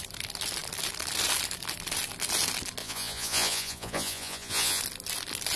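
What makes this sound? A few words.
plastic bag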